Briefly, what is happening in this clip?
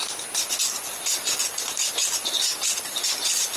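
Enameled copper wire being wound by hand onto a small plastic motor-kit armature: a dense run of dry, scratchy ticks and clicks as the wire is pulled around and rubs over the plastic.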